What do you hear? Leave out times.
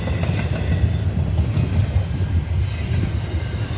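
Double-stack intermodal freight train rolling past at close range: a steady rumble of wheels on rail with faint high wheel squeal at times.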